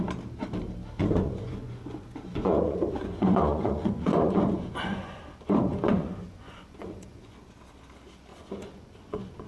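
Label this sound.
cab panel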